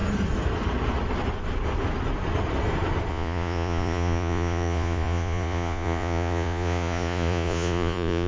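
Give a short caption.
Steady vehicle running sound: a low rumble under an even hiss, with two faint high whistling glides.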